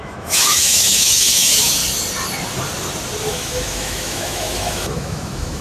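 A loud hiss starts suddenly about half a second in and slowly fades over the next few seconds.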